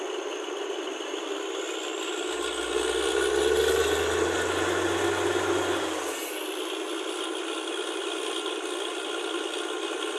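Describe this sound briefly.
Borewell drilling rig running with a loud, steady rattling machine noise.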